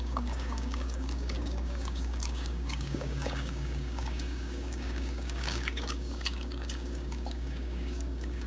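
German Shepherd eating shredded turkey and vegetables from a stainless steel bowl: chewing, heard as a string of short, irregular mouth clicks. A steady low hum runs underneath.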